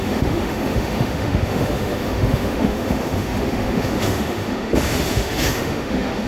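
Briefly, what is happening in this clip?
Moving passenger train.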